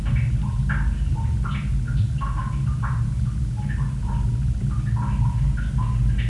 Old Concrete Rd, Penrith, UK - Drips in Chamber
dripping heard through cover of water installation. 2x hydrophones.